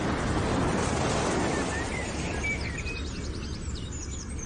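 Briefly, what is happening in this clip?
Outdoor nature ambience: birds chirping and giving quick repeated trills over a steady rushing background noise.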